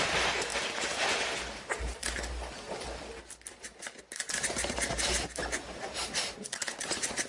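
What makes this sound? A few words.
dog claws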